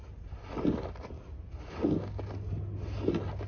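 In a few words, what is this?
squeegee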